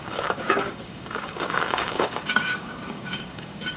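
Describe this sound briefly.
Metal tongs clinking against a Lodge cast iron Dutch oven lid as charcoal briquettes are set down and shuffled on it: a string of sharp clinks.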